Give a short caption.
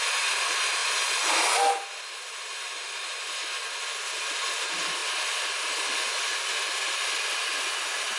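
Steam hissing hard from the safety valve of a coal-fired 0-6-2 tank engine built by Exmoor Steam Railway, blowing off while the locomotive stands.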